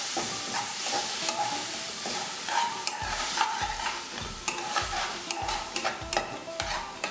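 Onions and whole spices frying and sizzling in ghee in a pan, moistened with mutton stock as the masala starts to stick, while a spatula stirs and scrapes them in quick strokes. In the second half, a low knock comes with each stroke, about twice a second.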